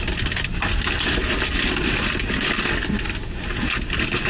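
Rustling and crinkling of snack packaging being handled, with scattered small clicks and knocks, over a steady low rumble inside the car.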